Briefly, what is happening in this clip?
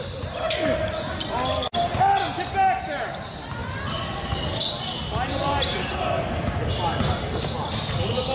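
Basketball being dribbled on a hardwood gym floor, echoing in the hall, with voices calling out over the play.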